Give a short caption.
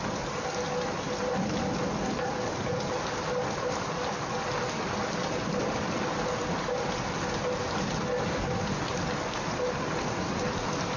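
Steady rain falling, with scattered small ticks of drops.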